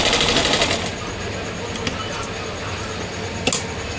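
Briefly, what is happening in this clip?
Sewing machine stitching fabric in three runs of rapid needle strokes.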